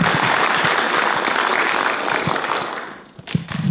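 Audience applauding after a talk, dying away about two and a half seconds in.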